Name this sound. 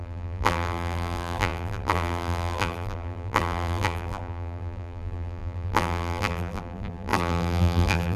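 air conditioner condenser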